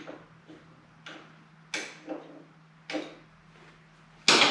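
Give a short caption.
Hand tools knocking and clinking on metal in a string of short, irregular knocks.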